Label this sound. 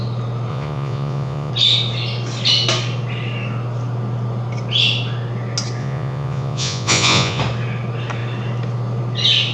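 bird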